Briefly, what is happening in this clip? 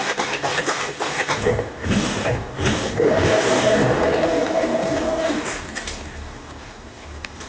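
AnaJet mPower direct-to-garment inkjet printer printing a T-shirt.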